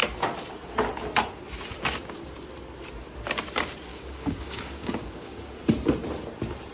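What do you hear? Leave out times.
Irregular knocks, clicks and clatter of storage-box parts being pushed and fitted together during assembly.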